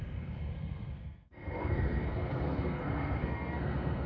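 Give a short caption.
Jet airliner's engines running as it taxis slowly along the runway: a steady low rumble with a faint whine, growing slowly louder.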